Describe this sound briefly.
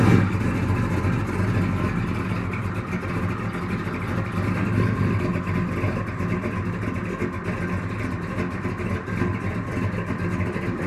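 Chevrolet Chevelle SS V8 running at a steady idle, a low even engine note.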